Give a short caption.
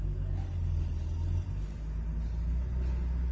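Hino Ranger truck's diesel engine running at low, steady speed.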